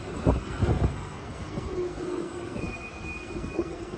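Steady city street traffic noise, with a couple of heavy low thumps about half a second and a second in and a short high squeal near the end.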